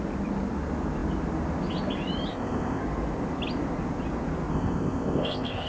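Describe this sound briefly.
Caged finch giving short, twittering call notes in two quick clusters, with a single note between them, over a steady low hum.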